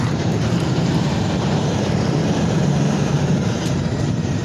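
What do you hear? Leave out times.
Automated side-loader garbage truck running as it works along the curb picking up carts.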